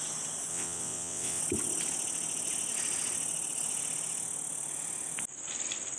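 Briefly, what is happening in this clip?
Steady high-pitched drone of forest insects.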